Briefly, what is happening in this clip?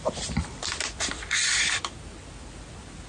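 Mostly near silence.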